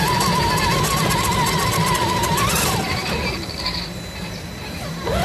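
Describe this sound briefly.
Whine of an RC rock crawler's electric motor and gearbox, its pitch wavering up and down with the throttle, over a rumble of tyres rolling on loose gravel.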